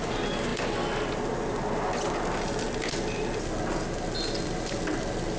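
Eel sizzling steadily on a wire-mesh grill over charcoal, with a few sharp clicks of metal tongs and kitchen scissors cutting the grilled eel into pieces.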